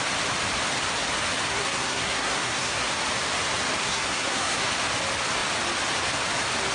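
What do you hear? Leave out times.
Stream water rushing over rocks.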